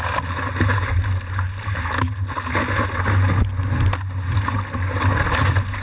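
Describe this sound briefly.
Seawater splashing and slapping against a stand-up paddleboard riding downwind chop, picked up by a camera mounted on the board's nose. Underneath is a steady low rumble, with irregular knocks of water on the board.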